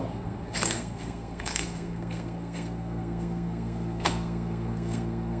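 Fluffy slime being pressed and stretched, giving a few sharp pops and crackles as trapped air pockets burst, over a steady low hum.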